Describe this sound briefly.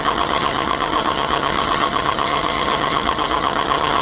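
Volvo EC140 excavator's turbocharged diesel engine running steadily at idle, with an even rapid pulse, warming up after a cold start.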